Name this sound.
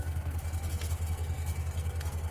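diesel locomotive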